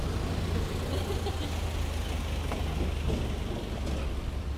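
Street traffic ambience: a van's engine running as it passes close by, a steady low hum, with a sharp click near the end.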